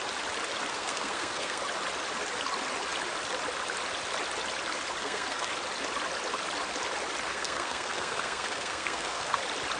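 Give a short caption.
Shallow rocky creek flowing steadily over stones: a soft, even rush of water, with a few scattered faint ticks.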